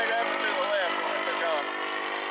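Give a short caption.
The OS 120 four-stroke engine of a radio-controlled Tiger Moth biplane, running steadily at an even pitch in flight.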